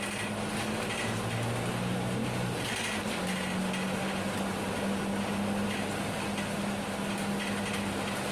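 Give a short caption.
Interior ride noise of a Scania K310UB city bus.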